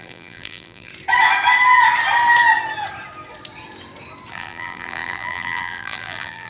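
Rooster crowing: one loud crow starting about a second in and lasting over a second, followed by a fainter second crow near the end.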